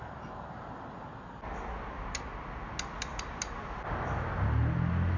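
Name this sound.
socket wrench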